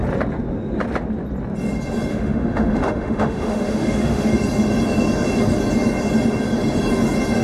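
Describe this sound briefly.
Lisbon tram 28, a vintage yellow Remodelado tram, running along street rails and heard from on board: a steady low rumble with a few sharp clicks.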